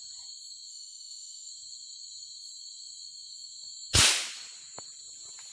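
A single loud rifle shot about three and a half seconds in, a sharp crack with a short echoing tail. Night insects keep up a steady high-pitched trill throughout.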